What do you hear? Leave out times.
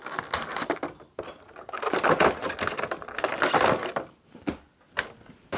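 Thin clear plastic blister tray crinkling and crackling as it is handled, with irregular sharp clicks and scrapes from a knife cutting the rubber bands that hold a plastic toy in the tray.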